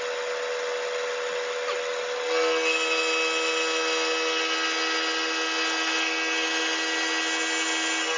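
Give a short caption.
Vertical milling machine running with its cutter taking a light half-millimetre cut along the edge of a metal plate: a steady whine of several tones.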